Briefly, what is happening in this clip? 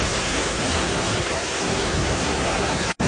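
Loud, steady rushing and churning of floodwater.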